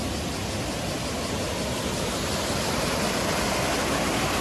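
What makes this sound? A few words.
river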